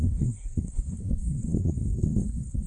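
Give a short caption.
Background noise: a steady high-pitched chirring band over an irregular low rumble.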